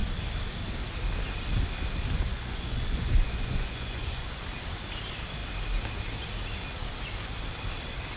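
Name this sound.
cricket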